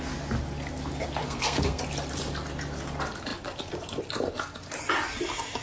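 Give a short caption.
A Rottweiler chewing and licking at food held to its mouth: wet smacking and slurping mouth sounds with many small clicks.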